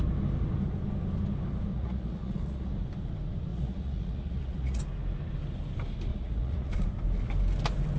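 DAF truck's diesel engine running at low speed, heard from inside the cab as a steady low rumble, with a few light clicks.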